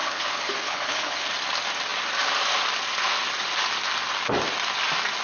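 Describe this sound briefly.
Cooked white rice sizzling as it fries in olive oil in a hot pan, the hiss building as it heats.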